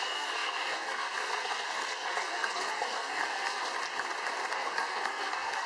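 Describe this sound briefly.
Audience applauding.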